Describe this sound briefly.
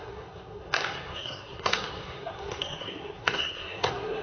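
Badminton doubles rally.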